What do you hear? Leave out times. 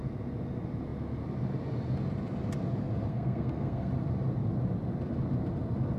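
Steady low rumble of a car driving along a city street: engine and tyre noise.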